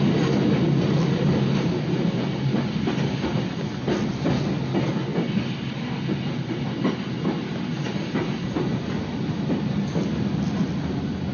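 Hakone Tozan Railway electric train running on its rails, heard from the driver's cab, with a steady rumble and irregular wheel clicks over rail joints and points. The sound grows gradually quieter as the train slows on its approach to a station.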